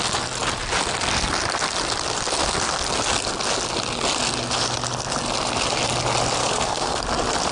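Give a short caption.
QPR cold-patch asphalt mix pouring out of its plastic bag into a pothole: a continuous noisy pour with irregular crackles, along with the bag crinkling. A low steady hum comes and goes underneath.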